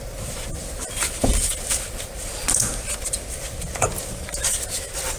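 Glow plug wiring harness being worked up out of its cavity on a Volkswagen ALH TDI diesel by a gloved hand. Faint rustling and scraping of the wires, a soft knock, then one sharp plastic-and-metal click about two and a half seconds in.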